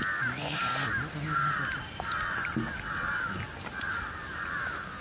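A bird calling over and over, short arched calls coming about twice a second.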